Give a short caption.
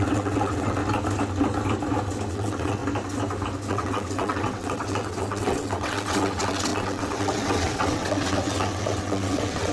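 Electric meat grinder running with a steady motor hum, its auger crunching Oreo cookies through the grinder plate with a dense crackle.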